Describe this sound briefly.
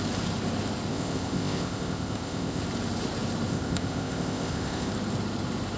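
Wind buffeting the microphone and water rushing along the hull of a sailboat under way: a steady low rush, with a couple of faint ticks.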